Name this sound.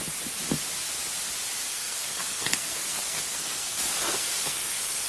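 white noise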